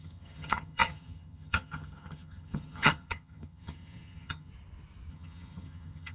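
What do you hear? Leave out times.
Scattered metal clinks and knocks of a steel lower lift arm, its pivot pin and fittings being handled and fitted by hand onto a John Deere 4520's three-point linkage, over a steady low rumble.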